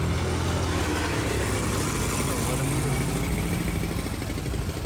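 A ferry's diesel engine running with a steady low drone, under a constant rushing noise.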